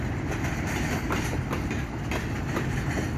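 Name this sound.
freight train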